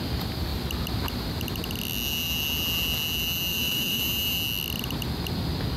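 Handheld RF bug detector's alarm. A few separate high beeps about a second in quicken into a fast string and merge into one continuous high tone for about three seconds. The tone then breaks back into a few beeps that stop about five and a half seconds in. The detector is signalling a strong radio signal, which the owner takes for a hidden tracking or surveillance device in the car.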